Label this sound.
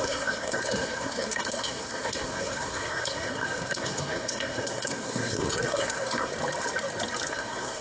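scuba bubbles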